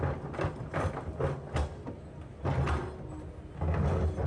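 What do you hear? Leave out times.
Kobelco excavator's diesel engine running steadily under load while the bucket scrapes and knocks against rock, giving repeated irregular grinding clunks.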